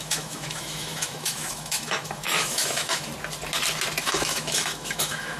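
Kitchen handling sounds: a metal fork clicking as it sets a pineapple slice on a burger and is put down, then handling of a plastic tray of cheese slices. A string of light clicks and taps, the loudest about two and a half seconds in.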